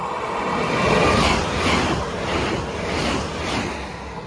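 Trenitalia Hitachi Rock (ETR 421) electric regional train passing through at speed. The rush of wheels and air swells to a peak and then eases. Several sharp clacks, some in pairs, come as the wheelsets cross rail joints.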